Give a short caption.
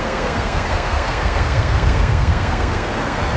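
Wind buffeting the microphone: a loud, steady rushing hiss with uneven low rumbling gusts.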